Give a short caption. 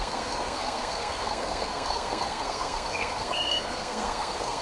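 Forest river flowing with a steady rush of water. Birds call over it in short runs of quick repeated chirps several times.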